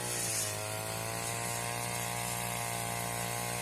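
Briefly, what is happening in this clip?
Backpack brush cutter's 50 cc two-stroke engine running at high revs while it cuts grass.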